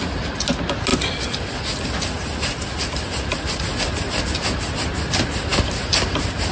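A screwdriver tightening the screw of a ground rod clamp on a copper ground rod, clamping down the armored ground wire: faint scraping with a few small clicks, the sharpest about half a second in.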